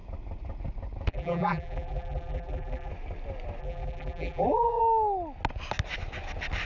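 Fishing boat's engine idling with a steady low chugging pulse. There is a sharp click just under one and a half seconds in, and a quick run of clicks and knocks about five and a half seconds in.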